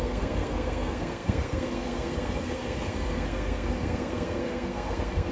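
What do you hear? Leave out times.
LNER passenger train rolling slowly along the platform with a steady hum.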